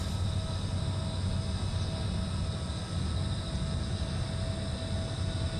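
Homemade electric RC airplane flying, its motor and propeller giving a thin steady whine that drops out for about a second midway, over a low rumble of wind on the microphone.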